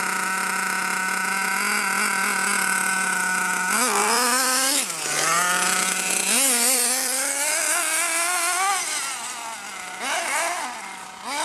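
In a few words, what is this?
RC nitro engine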